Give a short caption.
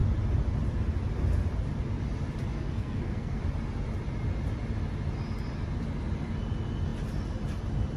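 Passenger cabin of a West Midlands Metro tram on the move: steady low rumble of the wheels and running gear on the rails, with faint ticks.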